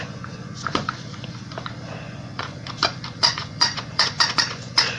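Battery-powered toy puppy's light clicking taps, a single one about a second in and then two or three a second from about halfway, over a faint steady low hum.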